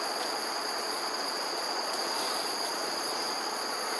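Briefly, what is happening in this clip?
Steady insect chorus of several even, high-pitched tones over a continuous wash of background noise.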